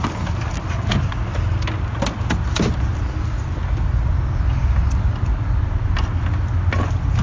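Handling noise from a moving handheld phone: rubbing, with a few sharp clicks and knocks, the loudest just after the start and another about two and a half seconds in, over a steady low rumble.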